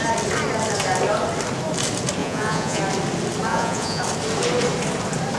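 A woman preacher speaking into a pulpit microphone, with a sharp knock right at the start as her hand touches the microphone.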